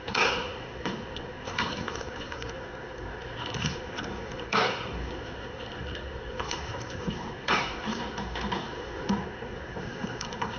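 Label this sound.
mower wheel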